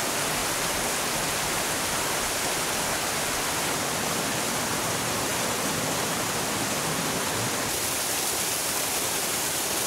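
Glacial meltwater rushing over rocks and ice in a steady, even rush, its tone shifting slightly about seven and a half seconds in.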